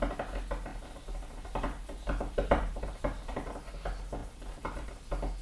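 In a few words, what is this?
burning acetylene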